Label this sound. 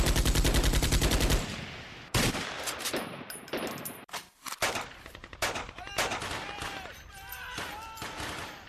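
machine gun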